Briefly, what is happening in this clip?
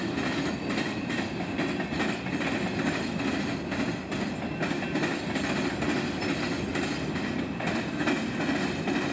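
Freight train's hopper cars rolling past on steel rails: a steady, continuous rumble, dense with clicks as wheels cross rail joints.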